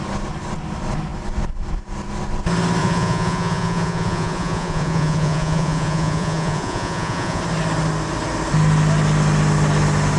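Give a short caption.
Engine of the tow tractor pulling the external-tank transporter, running steadily with a low hum. The pitch and level shift abruptly a few times.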